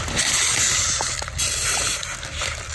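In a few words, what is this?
food stirring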